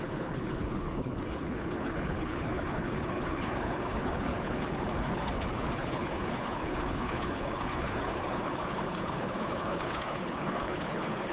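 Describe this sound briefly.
Miniature railway train running along the track: a steady running noise of wheels on rail, with a few faint clicks.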